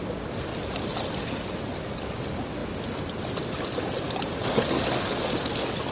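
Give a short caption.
Sea surf washing against the shore.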